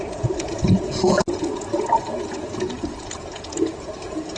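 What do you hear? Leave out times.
Bubbling water running steadily with many small pops and gurgles, and two louder bursts of bubbles.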